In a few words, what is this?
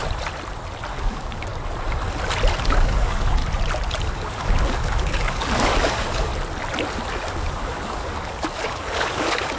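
boat hull water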